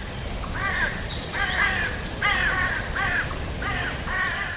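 A bird cawing repeatedly: about seven harsh, crow-like calls evenly spaced at well under a second apart, starting about a second in. Underneath are a steady high insect buzz and a low rumbling noise.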